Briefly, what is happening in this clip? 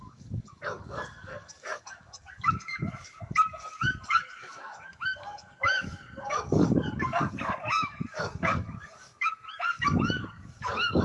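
Dog barking and yipping in many short calls throughout, with several stretches of low rumbling noise.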